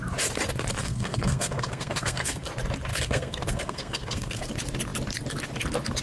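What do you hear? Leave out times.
Close-miked eating sounds: wet chewing, lip smacks and many small mouth clicks as a person eats saucy fried noodles and spicy chicken by hand.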